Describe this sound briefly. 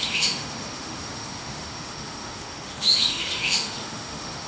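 Brown-eared bulbul calling.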